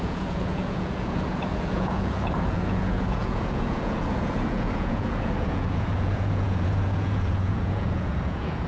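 Street traffic noise: cars driving along a town street, with one vehicle's low engine hum growing louder about five and a half seconds in.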